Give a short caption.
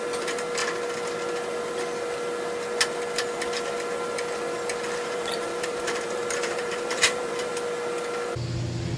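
Workshop sounds of hand-tool work on a vine trimmer.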